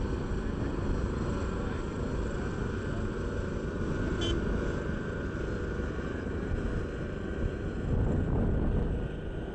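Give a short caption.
Diesel engines of heavy road-paving machinery (an asphalt paver, a tipping dump truck and a loader) running steadily.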